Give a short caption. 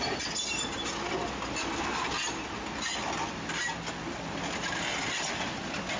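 Kobelco SK130 hydraulic excavator running under load as it works its boom and bucket through mud and rock, with a steady engine note and repeated metallic clanks and knocks throughout.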